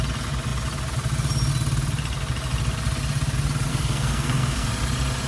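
Engines idling in slow, stopped traffic, heard from inside a small car's cabin: a steady low engine hum with no change through the stretch.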